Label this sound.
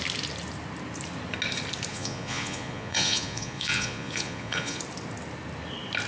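chopsticks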